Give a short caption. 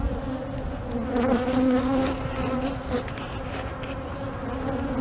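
A crowd of honeybees buzzing around an opened nuc box in a steady hum.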